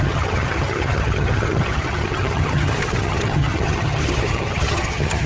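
Stream water running with a steady rushing noise, with two soft low bumps midway through.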